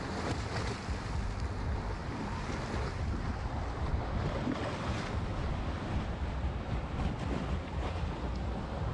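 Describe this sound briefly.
Small sea waves breaking and washing up onto the shore and against a concrete sea wall, swelling now and then as a wave comes in. Wind rumbles heavily on the microphone throughout.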